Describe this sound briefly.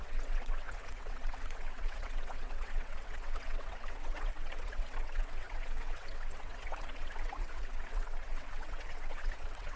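Steady rush of running water like a stream, over a constant low hum, with the level pulsing rapidly and evenly.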